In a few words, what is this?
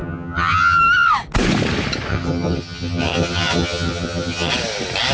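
chainsaw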